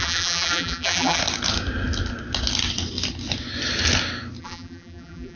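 Metallic foil wrapper of a Topps Chrome baseball card pack torn open by hand and crinkled, a run of short rips and crackles that dies away after about four seconds.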